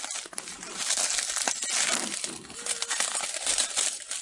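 Plastic wrap crinkling and crackling as hands pull and peel it off a plush toy, with a few sharp snaps of the film.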